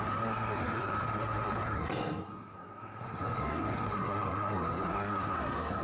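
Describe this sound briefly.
A vehicle or machine running loudly.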